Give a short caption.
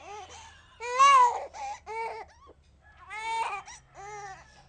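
A two-month-old baby crying in repeated bursts, each cry a short wail that rises and falls in pitch, with brief pauses for breath between them.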